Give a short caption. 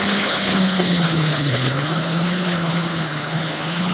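Hot Farm class pulling tractor's diesel engine running at full power under load.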